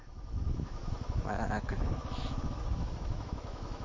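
Motorcycle engine running at low speed while riding a rough gravel track, with frequent uneven jolts and rattles over the stones; a single short word is spoken about one and a half seconds in.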